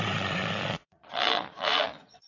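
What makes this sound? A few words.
tractor engine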